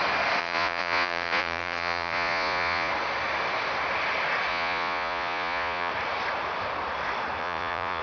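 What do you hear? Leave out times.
A pair of DSB diesel locomotives running under power as they haul a train past.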